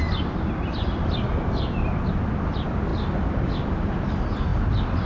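Small birds chirping: a short, high, down-slurred chirp repeated about twice a second, over a steady low background rumble.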